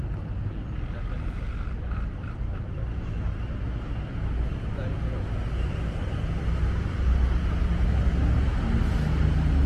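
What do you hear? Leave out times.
City street traffic.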